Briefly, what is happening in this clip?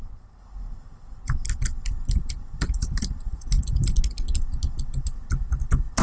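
Laptop keyboard typing.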